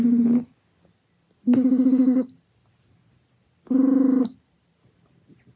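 Three short, fluttering, buzzing hums, each under a second long and held on one steady pitch, about two seconds apart.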